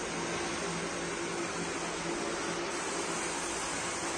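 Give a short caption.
Steady mechanical whirring noise with a low hum, starting abruptly.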